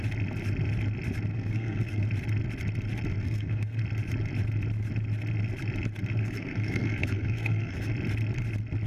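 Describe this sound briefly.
Steady low rumble of road noise from a road bike climbing a dirt road, its tyres rolling on the packed earth and the frame's vibration picked up by the bike-mounted camera, with a fast, fine rattle.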